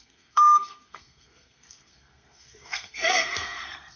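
A short, loud, high-pitched tone about half a second in, then a woman laughing and shrieking near the end.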